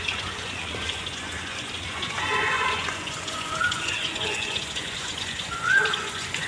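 Small pond fountain spraying and splashing back into the water, a steady rush, with a few short high chirps over it.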